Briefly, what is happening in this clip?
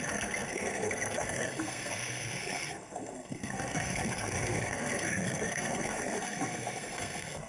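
Scuba diver breathing underwater through a regulator.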